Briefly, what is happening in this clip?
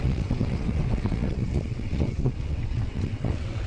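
Wind buffeting the microphone of a GoPro Hero 9 on a mountain bike riding downhill, over the rumble of the tyres on a dirt trail. Scattered knocks and rattles come from the Specialized Stumpjumper Evo as it runs over bumps.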